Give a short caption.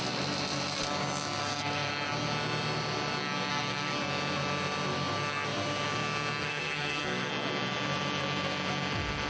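Woodworking spindle moulder running steadily with its power feeder while a board is fed past the cutter: a steady machine hum with a high whine.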